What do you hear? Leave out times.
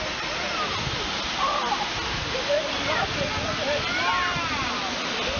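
Steady rushing rumble of passenger carriages rolling past close by behind a steam locomotive, with onlookers' voices calling out over it.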